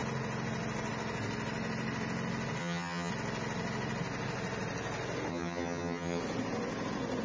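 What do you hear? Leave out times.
Stainless soybean skin-peeling machine running steadily, its motor giving a constant hum.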